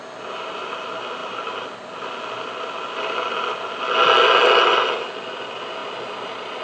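Connex CX-33HPC1 CB radio's receive audio through an external speaker: a steady hiss with a few faint steady tones in it, swelling louder for about a second near the middle. The external speaker jack is being checked for a reported fault of cutting out.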